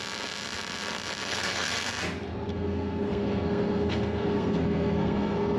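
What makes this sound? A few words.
welder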